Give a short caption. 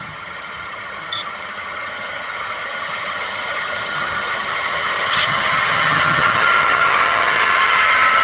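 Regional push-pull train of DB coaches approaching and passing close by, its running noise growing steadily louder.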